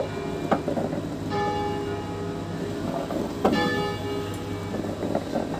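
Church bells from a set of five tuned in E-flat, rung by hand. A new bell stroke comes about every two seconds, each one ringing on under the next, with a couple of sharp knocks and a steady low rumble beneath.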